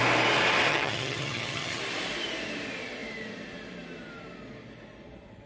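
Xlerator high-speed hand dryer switching on abruptly and blowing loudly for about a second. It then cuts off and its motor winds down, a falling whine fading away over the next few seconds.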